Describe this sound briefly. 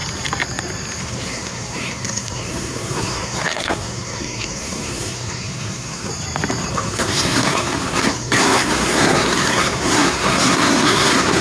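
Steady high drone of insects, with a few sharp clicks.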